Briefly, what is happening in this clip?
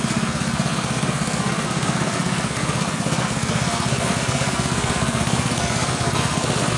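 Rice husk grinding mill running under load, driven by its 6.5 hp petrol engine: a steady engine drone under an even rushing noise of husk being milled.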